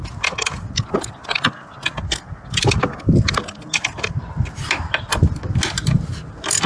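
Irregular light metallic clicks and clinks of hand tools and fasteners as the throttle body is refitted to the engine's intake.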